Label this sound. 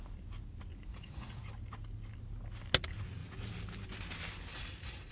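chewing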